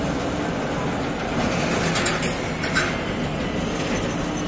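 Shore gantry crane working over a container ship's deck, its spreader being lowered on wire ropes: a steady mechanical rumble, with a few metallic clicks and a clank about two to three seconds in.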